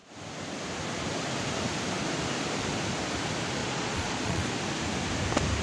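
Steady rushing of a waterfall, fading in over the first second. A light click near the end.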